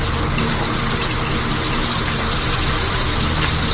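Onion slices sizzling in hot oil in a wok: a steady hiss with faint scattered crackles.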